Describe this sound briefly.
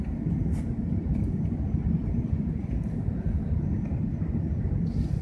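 Steady low rumble inside the cabin of an Airbus A380-800 on approach to land: engine and airflow noise, with a few faint clicks.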